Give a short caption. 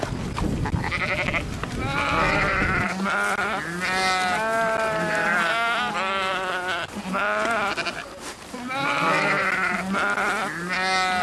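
A bleating farm animal calling again and again, a long run of short, quavering bleats one after another.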